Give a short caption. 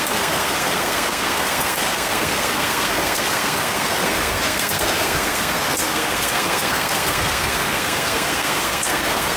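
Steady rain falling, an even hiss with occasional sharper single drops ticking through it.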